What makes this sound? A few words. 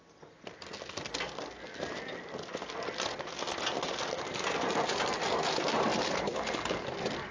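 tyres on gravel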